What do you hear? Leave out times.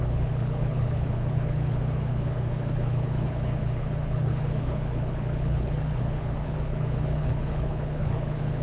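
A vehicle engine running with a steady low drone that does not change throughout.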